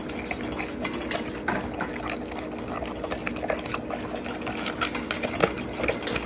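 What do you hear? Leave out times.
Chocolate Labrador retriever eating chopped vegetables from a stainless steel bowl.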